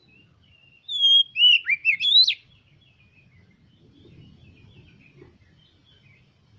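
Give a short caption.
Oriental magpie-robin singing.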